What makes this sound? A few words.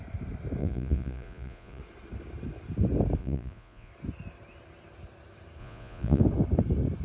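wind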